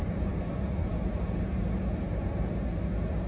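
Steady low rumble of a car on the move, heard from inside the cabin: engine and tyre noise on a snow-covered street.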